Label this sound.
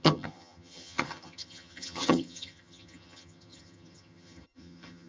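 pouring water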